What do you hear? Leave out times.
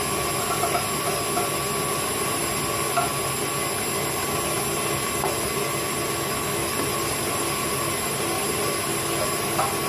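KitchenAid Artisan stand mixer running steadily at medium speed, its wire whisk beating egg whites into meringue in the stainless steel bowl, a constant motor whine.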